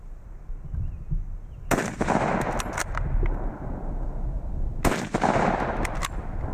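Two shots from a Mauser K98k bolt-action rifle in 8mm Mauser, about three seconds apart, each ringing on for about a second, with a few short clicks after each as the bolt is worked.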